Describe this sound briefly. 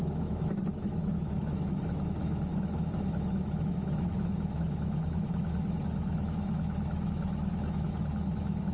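Motorcycle engine running steadily while riding along a road.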